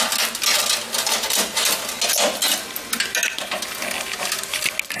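Rapid, irregular clicking and rattling of metal parts being handled, as the cryostat's e-valve assembly with its copper tubing is worked loose and pulled out.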